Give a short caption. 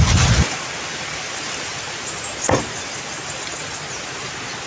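A large cleaver-like knife chopping through a fish onto a wooden log block.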